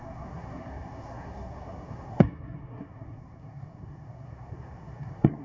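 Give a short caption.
Aerial firework shells bursting: about fourteen sharp bangs at irregular intervals, sometimes two in quick succession, over a steady low background noise.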